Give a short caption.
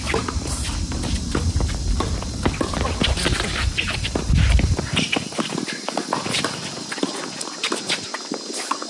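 Tennis rally on a hard court: tennis balls struck by rackets in sharp, irregular pops, with players' shoes scuffing and squeaking as they move.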